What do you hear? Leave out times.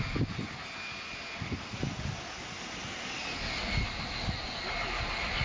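LNER A4 Pacific steam locomotive working as it approaches, a steady rushing of exhaust and steam with a faint high tone above it, broken by irregular low thumps.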